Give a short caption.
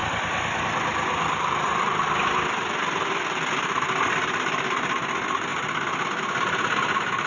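Swaraj 744 FE tractor's three-cylinder diesel engine running steadily as the tractor is driven, getting louder as it comes close. It is being test-run after its worn gearbox carrier unit was repaired.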